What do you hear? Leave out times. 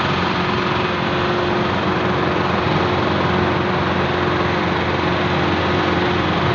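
John Deere 4066R compact tractor's diesel engine running steadily under load while it drives a PTO-driven Rhino rototiller through the soil.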